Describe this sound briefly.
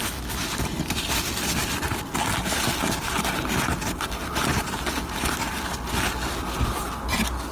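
Kitchen roll rustling and crinkling in the hands as it is dabbed and pressed against a small painted model chimney, with scattered light clicks and taps from handling the model.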